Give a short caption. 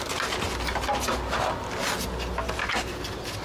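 Hands handling the plastic casing and cover of a Wallbox Pulsar Max EV charger: scattered rubbing with irregular clicks and knocks, about five of them sharper.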